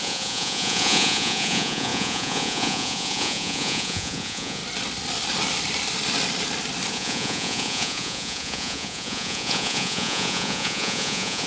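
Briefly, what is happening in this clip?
Marinated chicken sizzling on a barbecue grill.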